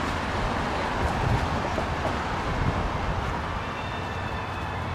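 Street traffic at an intersection: cars driving past with a steady low rumble. A faint, distant siren starts wavering in near the end.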